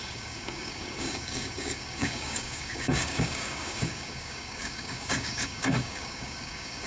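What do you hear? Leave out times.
Pencil scratching faintly along the scored lines of a square lime wood blank, with a few sharp knocks as the block is handled and turned over on the workbench.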